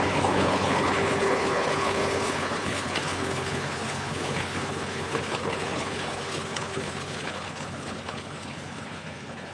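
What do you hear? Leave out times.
Case IH Puma tractor's diesel engine pulling hard under load while ploughing with a multi-furrow Kverneland plough.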